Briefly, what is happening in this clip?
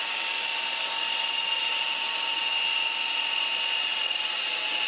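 Grizzly G0752 metal lathe running under its CNC conversion, with a carbide insert taking automatic profile turning passes on a metal bar.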